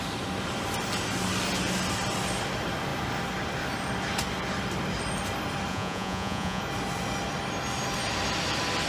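Steady rumble of street traffic and running engines, with a low hum throughout.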